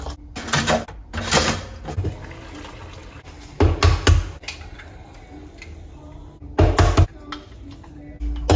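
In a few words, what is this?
saucepan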